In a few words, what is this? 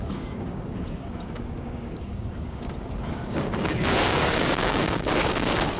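car crash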